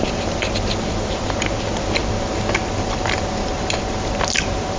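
A person biting into and chewing a soft, dry sponge-cake snack (a banana pancake sandwich), faint wet mouth clicks throughout, with a short run of louder clicks about four and a half seconds in.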